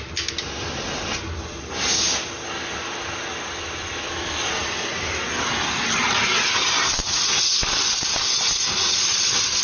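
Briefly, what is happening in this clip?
Gas torch flame hissing as it heats a bent chassis frame member to a glow.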